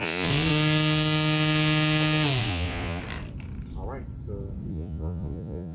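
Battery-powered string trimmer with auto-feed line: a sharp burst as it starts, then the electric motor and spinning line whir at a steady high pitch for about two seconds before winding down in pitch as the trigger is released.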